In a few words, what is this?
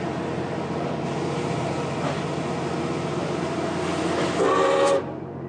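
steam whistle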